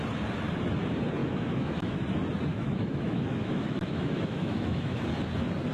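Heavy breaking surf in a storm, a steady dense rush of waves, with strong wind buffeting the microphone.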